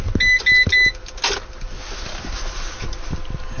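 Ram ProMaster dashboard key-in-ignition reminder chime: three quick high beeps, then a single click about one and a half seconds in.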